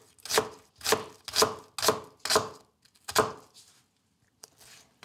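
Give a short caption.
A knife chopping an onion on a plastic cutting board.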